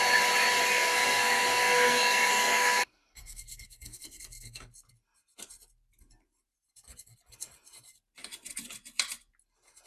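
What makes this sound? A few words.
electric blower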